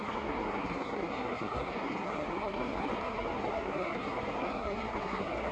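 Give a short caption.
Shallow snowmelt creek rippling steadily over rocks, a continuous even rush of water.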